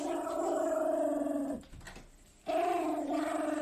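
Toy poodle growling: two long, rough growls with a short break of about a second in the middle, the angry growl of a dog guarding his prize.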